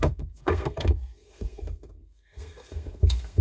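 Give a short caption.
Hand rummaging through clothes in a closet: irregular soft thumps, knocks and rustling, with heavy low bumps from the camera being handled close by.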